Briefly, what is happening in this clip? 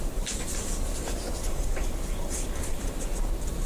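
Freshly sharpened kitchen knife slicing through a sheet of printer paper in a paper-cutting test of the edge: several short, soft, light rasping strokes.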